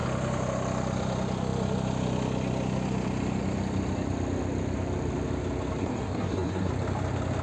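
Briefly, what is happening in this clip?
Diesel engines of a New Holland 3630 and a Swaraj 855 FE tractor idling steadily side by side.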